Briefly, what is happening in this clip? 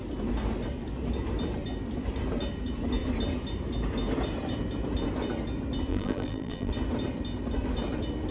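BNSF double-stack intermodal freight train rolling past close by.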